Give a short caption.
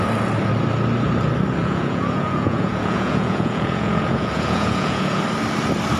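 Motor scooter engine running while riding along a street, mixed with road and traffic noise. The level stays steady, with a thin high whine held above the engine.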